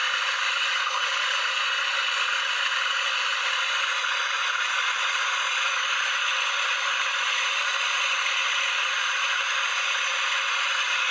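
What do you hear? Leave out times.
Handheld MAPP gas torch burning with a steady hiss while brazing copper refrigerant pipe onto a fridge compressor's port.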